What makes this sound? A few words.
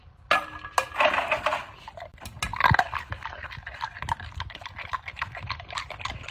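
dog chewing ice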